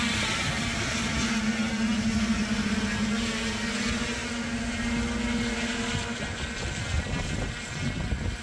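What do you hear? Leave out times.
Electric motors and propellers of a Titan Dynamics Narwhal VTOL aircraft hovering and climbing: a steady buzzing drone with a pitched hum, growing fainter as the aircraft rises away.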